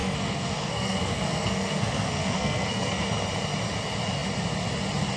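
Steady mechanical hum with hiss, unchanging throughout, with no clicks or handling sounds.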